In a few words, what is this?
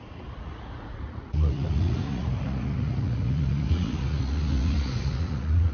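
vehicle engine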